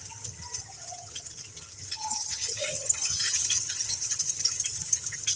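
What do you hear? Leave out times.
Green bell pepper rings sizzling in shallow oil in a frying pan over a low flame.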